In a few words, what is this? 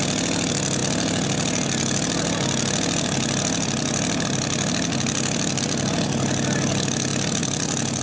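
truck engine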